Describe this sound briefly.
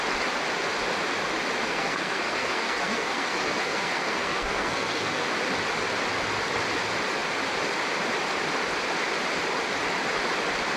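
The Dungeness River flowing, heard as a steady, even rush of water that holds unchanged throughout.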